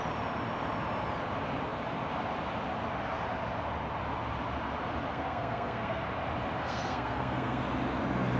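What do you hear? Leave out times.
Diesel engine of a Lännen 8600C backhoe loader running steadily while the backhoe arm digs and lifts a bucket of soil.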